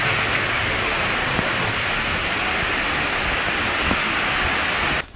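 Waterfall pouring over rocks into a pool: a steady, even noise of falling water that cuts off abruptly near the end, followed by a couple of sharp knocks.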